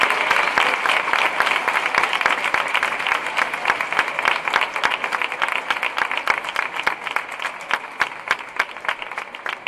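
Crowd applauding, dense at first, then thinning to scattered claps as the applause dies away.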